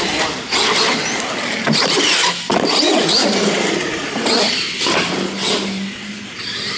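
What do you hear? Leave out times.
Radio-controlled monster truck driven hard on a concrete floor: its motor whines up and down in short bursts, with sharp clattering knocks as it lands jumps and tumbles.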